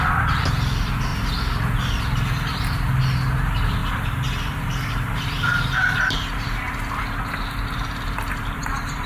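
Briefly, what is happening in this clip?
A small knife slicing fresh vegetables by hand, with a few sharp clicks as the blade taps the bowl or pan, over a steady low background rumble.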